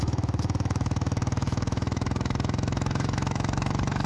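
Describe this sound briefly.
Royal Enfield Classic 350's single-cylinder engine running loud and steady under way.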